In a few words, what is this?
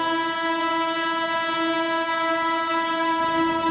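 train horn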